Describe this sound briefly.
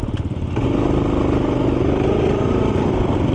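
ATV engine running under throttle as the quad is ridden, its note dipping briefly several times.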